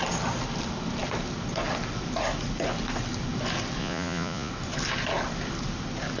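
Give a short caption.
Wooden spoon stirring a thick blondie batter in a stainless steel mixing bowl: irregular soft scrapes and squelches with the odd tap of the spoon on the bowl, after a sharp click as it begins.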